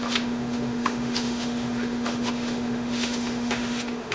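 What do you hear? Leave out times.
Cardstock paper petals being handled and laid out on a table: scattered light taps and paper rustles, over a steady low hum.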